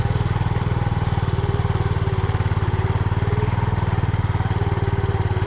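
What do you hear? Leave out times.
1967 Cub Cadet 122 garden tractor's single-cylinder engine running steadily while it works a front loader.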